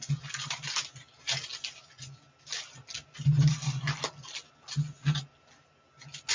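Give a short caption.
Foil wrappers of trading-card packs crinkling and tearing as the packs are handled and ripped open by hand, in irregular rustling bursts with short pauses between.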